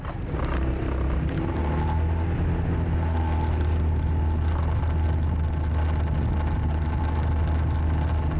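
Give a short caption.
A vehicle's engine running steadily while driving at road speed, with tyre and wind noise.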